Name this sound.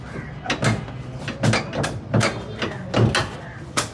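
knocks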